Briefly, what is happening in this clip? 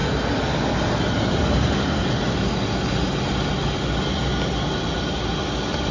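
Steady outdoor background rumble of distant road traffic, with a faint high steady tone over it.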